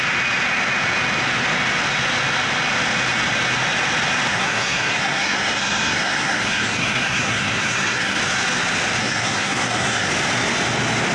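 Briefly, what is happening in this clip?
Large aircraft's engines running loud and steady, with several high whining tones over the noise.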